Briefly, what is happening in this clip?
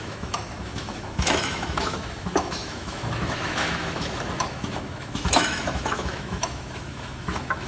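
Automatic bottle filling and capping line running, with a busy mechanical clatter.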